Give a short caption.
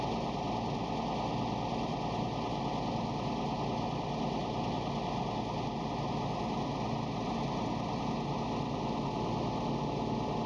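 A machine engine or motor running steadily at one speed, a constant drone with a fast, even buzz.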